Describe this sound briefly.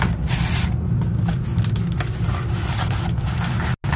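Paper pages and tucked-in tags of a handmade junk journal rustling and crinkling as they are turned and handled, in short scattered rustles over a faint steady low hum.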